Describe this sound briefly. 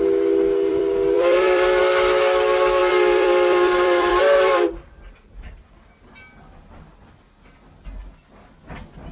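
Steam locomotive chime whistle blowing.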